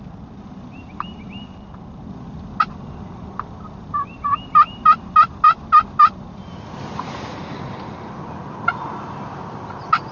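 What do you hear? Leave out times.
Hen turkey yelps from a turkey call: three runs of about eight to ten evenly spaced yelps, with single clucks between, used to draw a tom back toward the blind.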